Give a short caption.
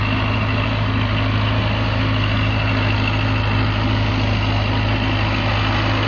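Case 580D backhoe loader's diesel engine running steadily as the machine drives across the field, growing gradually louder as it comes closer.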